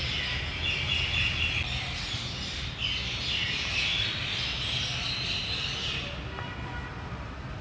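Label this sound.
chalk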